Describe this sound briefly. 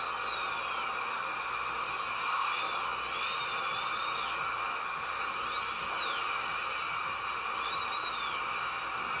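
Dental drill whining in repeated short runs, each rising in pitch and falling back, over a steady hiss and a constant high tone.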